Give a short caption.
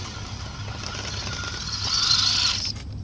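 Electric motor and gearbox of a Tamiya Highlift Toyota Tundra scale RC truck whining in on-and-off bursts as it crawls over dirt ruts past the camera. The whine cuts out each time the throttle is let off.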